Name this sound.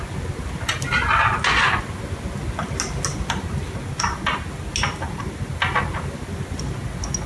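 objects handled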